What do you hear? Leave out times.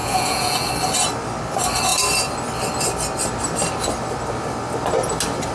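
Metal parts clinking and scraping as they are handled inside the opened crankcase of a Briggs & Stratton lawn mower engine, around the crankshaft and connecting rod.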